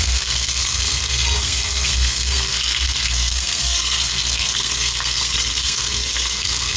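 Ribeye steak's fat edge sizzling in hot oil in a cast iron skillet, a steady crackling hiss, as the fat cap renders.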